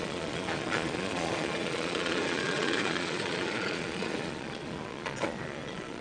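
Din of a conveyor-belt sushi restaurant: a steady mechanical running noise with light clatter, louder in the middle, and a sharp click about five and a half seconds in.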